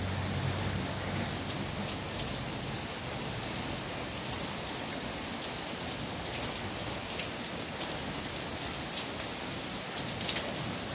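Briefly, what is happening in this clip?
Steady rain falling on trees and puddled ground.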